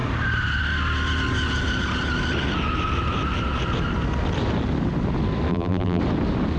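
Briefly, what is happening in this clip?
Rental go-kart engine running at speed through a lap, heard onboard.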